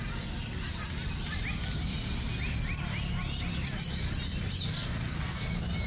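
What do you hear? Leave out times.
Many songbirds chirping and trilling over one another, against a steady low background rumble.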